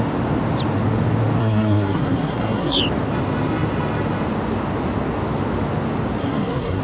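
Steady city traffic noise, with two short falling chirps from a small bird, one about half a second in and a louder one about three seconds in.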